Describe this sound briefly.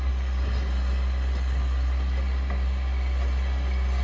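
Sany SY35U mini excavator's diesel engine running steadily at idle, heard from inside its cab, with a low hum throughout.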